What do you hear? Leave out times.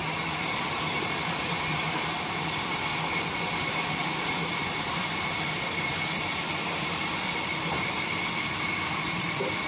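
Horizontal band sawmill running steadily as its blade cuts a timber log fed along the carriage. It makes a continuous machine noise with a steady high whine, broken by a few sharp clicks.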